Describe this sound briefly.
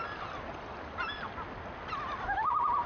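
Seabirds calling.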